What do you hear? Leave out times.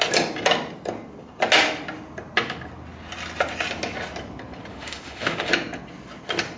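Pliers clicking and scraping on the plastic nut that holds a gas grill's push-button igniter and against the stainless steel control panel as the nut is worked loose. The clicks and scrapes come irregularly.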